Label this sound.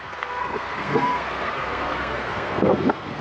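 ambient noise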